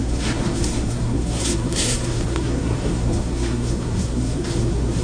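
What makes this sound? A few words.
paintbrush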